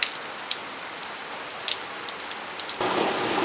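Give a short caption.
Rain falling, with many small drop clicks.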